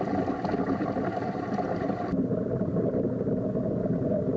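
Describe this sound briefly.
Washing machine running, heard from a camera submerged in the tub among the laundry: a steady, muffled mechanical hum.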